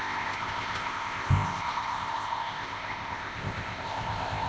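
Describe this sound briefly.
HO scale model freight train running on the layout track.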